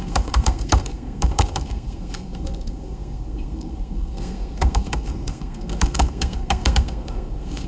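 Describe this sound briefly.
Typing on a computer keyboard: quick runs of key clicks in a few bursts.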